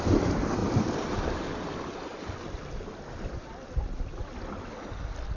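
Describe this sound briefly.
Wind buffeting the microphone over ocean surf on the shore.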